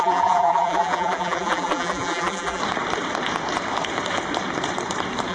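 Audience applause in an ice rink after a figure skating program ends, made of many separate hand claps that slowly thin out and soften. In the first second or so there is a single held high-pitched call from the crowd.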